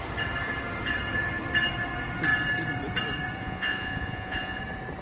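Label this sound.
train bell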